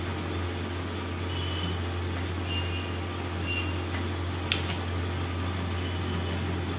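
Steady low electrical or fan-like hum, with a few faint light knocks and one sharper click about four and a half seconds in as dough is rolled out with a wooden rolling pin on the counter.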